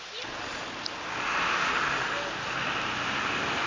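Outdoor urban ambience: a steady rushing noise that swells about a second in, with faint distant voices.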